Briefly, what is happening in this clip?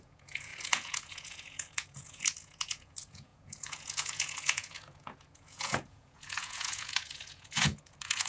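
Bingsu bead slime being poked, pressed and stretched by hand: a dense crunching and crackling of the small plastic beads in irregular bursts, with a few sharper clicks.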